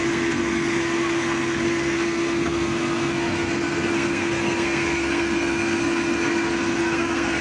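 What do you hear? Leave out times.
Engine of a 75 hp crawler tractor running steadily as it pulls a rotary tiller-ridger through the field, a constant drone with one strong unchanging hum.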